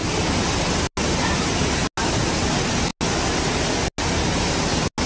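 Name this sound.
water slide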